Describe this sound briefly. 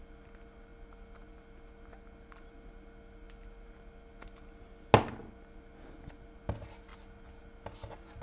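Close handling of paper craft pieces and a liquid glue bottle while small paper leaves are glued under a paper flower: soft rustling and scattered light clicks.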